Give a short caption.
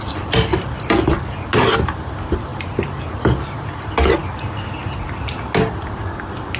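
Wooden spatula stirring a thick cream sauce in a nonstick frying pan: soft wet squishing broken by irregular sharp knocks and scrapes of the spatula against the pan.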